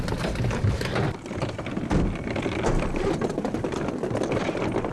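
Wheeled suitcases rolling and rattling over gravel, with footsteps crunching, and two sharp knocks about two and three seconds in.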